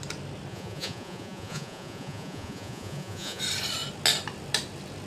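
Eating utensils clinking against a ceramic bowl while eating noodles: a few faint clicks, then a short scrape about three and a half seconds in and two sharp clinks shortly after.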